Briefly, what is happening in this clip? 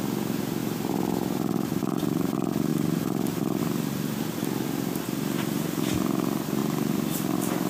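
Domestic cat purring close to the microphone.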